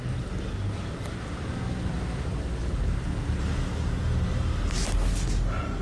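Steady low rumble of a gas stove burner under a pan of simmering gravy, with one brief sharp noise about four and a half seconds in.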